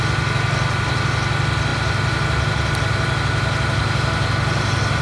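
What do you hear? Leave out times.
Diesel engine of a DAF SB4000 Jonckheere bus running steadily, heard from inside the passenger cabin as an even low drone with a thin steady whine above it.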